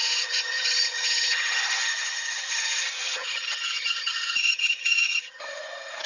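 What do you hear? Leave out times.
Band saw cutting a piece of clear acrylic sheet: a steady machine hum with a bright, high whine and hiss from the blade.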